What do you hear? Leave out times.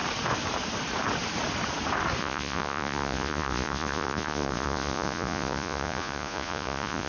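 A motorboat running at speed across choppy water: the rush of the hull and its spray, with heavy wind buffeting the microphone in gusts.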